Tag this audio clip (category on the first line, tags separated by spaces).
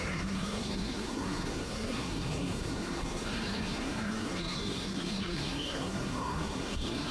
Soundscapes > Nature
nature sound-installation raspberry-pi phenological-recording soundscape weather-data modified-soundscape Dendrophone